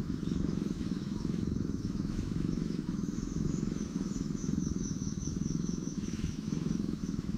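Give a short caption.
Domestic grey cat purring steadily while being stroked on the head: a close, continuous low rumble.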